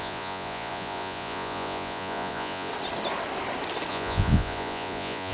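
A bird calling in short, high, falling notes, given in quick runs of three or four, over a faint steady hiss of open bush. A couple of low thumps come near the end.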